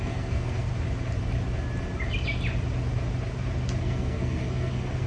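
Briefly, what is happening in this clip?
A steady low mechanical hum with a slowly wavering pitch, like an engine idling.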